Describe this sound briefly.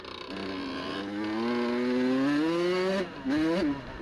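Dirt bike engine heard from on board: it runs off-throttle.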